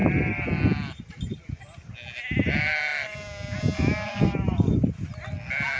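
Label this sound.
sheep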